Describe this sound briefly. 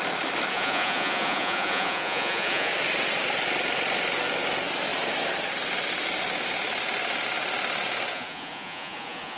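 Ride-on lawn mower engines running steadily as they cut grass.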